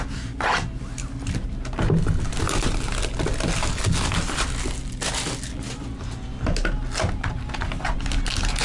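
Plastic shrink-wrap being torn and crumpled off a sealed box of trading cards. A few light clicks and taps come first, then a long tearing and crinkling stretch starting about one and a half seconds in, and loose crinkles after it.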